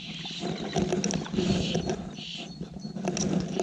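Fly reel ratchet rasping in short bursts, several times, with scattered small clicks of tackle handling, while a hooked trout is played on a bent fly rod.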